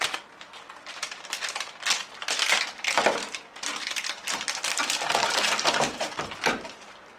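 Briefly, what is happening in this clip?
Cup-noodle packaging handled by hand.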